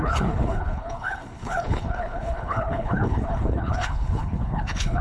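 Many snow geese calling at once: a dense, unbroken chorus of short, overlapping honks, several a second.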